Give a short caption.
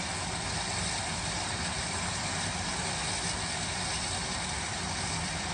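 Steam shovels working, a steady rushing noise of their exhaust and machinery that holds even throughout.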